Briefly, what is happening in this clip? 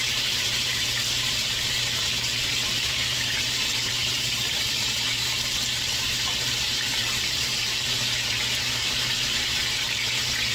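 Homemade sausages sizzling steadily as they fry in olive oil in a frying pan.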